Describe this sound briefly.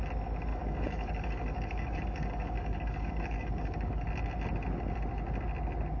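Alaska Railroad diesel locomotive running along the line.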